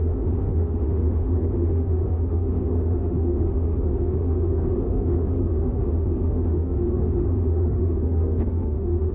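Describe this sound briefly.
Steady, loud wind rumble on a GoPro Hero5 Session's microphone riding on a road bike at speed, with no break.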